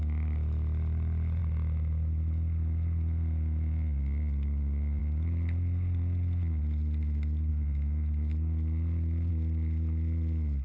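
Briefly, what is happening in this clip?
Yamaha Kodiak ATV's single-cylinder engine running under load along a muddy trail, heard close up from the front bumper as a loud low rumble, its pitch rising and falling with the throttle and dropping briefly several times.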